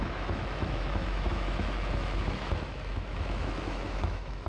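Fireworks display in a dense barrage, many shells and fountains going off at once as a steady crackle over a low rumble.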